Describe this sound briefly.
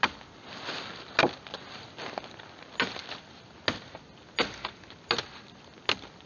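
A blade chopping into wood: about twenty sharp single blows at uneven intervals, with pauses and some rustling between them.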